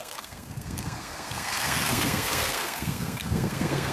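Small waves washing over sand and around a floating oil containment boom, with wind rumbling on the microphone. It fades up over the first two seconds.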